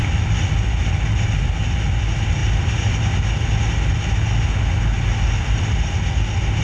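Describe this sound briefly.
Steady loud rumble of wind and tyre road noise at a camera mounted low on a car's front bumper, driving at speed.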